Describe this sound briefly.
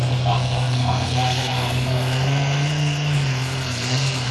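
A 10,500 lb modified farm tractor's diesel engine running at full power as it pulls a weight-transfer sled.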